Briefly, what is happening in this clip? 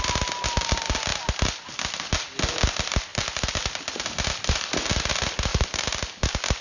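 A World Class Fireworks 'Call Me By' 200-gram fountain spraying sparks with a steady hiss.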